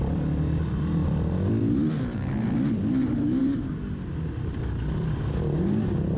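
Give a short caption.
Enduro motorcycle engine running under load, its pitch rising and falling again and again as the throttle opens and closes.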